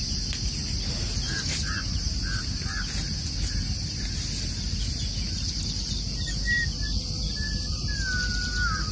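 Steady high-pitched insect drone, with a few short bird chirps one and a half to two and a half seconds in and a longer warbling bird whistle that slides down in pitch near the end.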